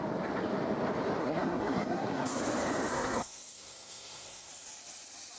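Narrow-gauge steam locomotive up close: a loud, steady rushing noise beside its running gear breaks off abruptly about three seconds in. A steady high hiss of steam blowing from the locomotive's cylinder cocks follows.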